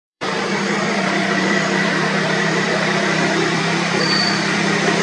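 Steady outdoor background hum and hiss, a constant low drone under a noisy wash, starting about half a second in, with one brief high whistle-like note about four seconds in.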